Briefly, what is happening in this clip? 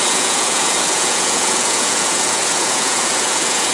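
Steady engine-like hum and hiss with a faint whine in it, its tone changing abruptly several times.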